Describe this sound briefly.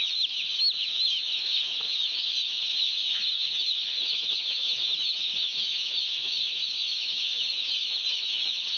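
A large flock of day-old chicks peeping all at once: a dense, high-pitched chorus of overlapping cheeps that never lets up.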